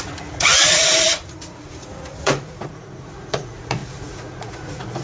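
A loud hissing burst lasting about half a second, then a few sharp clicks and knocks from hands working a cable at the back of an HP inkjet all-in-one printer.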